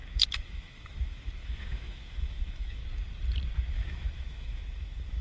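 A drink can's pull tab snapped open, one short sharp crack about half a second in, over a steady low rumble.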